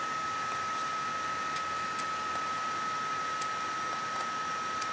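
Steady background hiss with a constant high-pitched whine, and a few faint clicks as the plastic case and small parts of an RC car transmission are handled.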